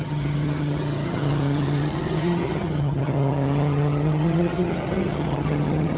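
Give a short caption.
Honda CB750 Four's air-cooled inline-four engine running through its exhaust, idling steadily.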